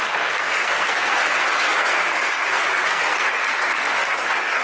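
Audience applauding steadily: many hands clapping together in a dense, even crackle.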